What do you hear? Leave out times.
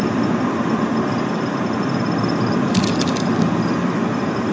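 Steady low rumble of road vehicle noise, with a few faint ticks.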